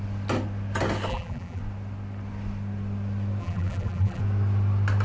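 Steady low hum, with two sharp clicks about half a second and a second in as the attachment of an electric kitchen machine is unclipped after puréeing tomatoes.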